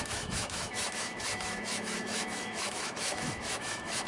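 Hand saw cutting through a thick timber railway sleeper, a steady rhythm of rasping back-and-forth strokes.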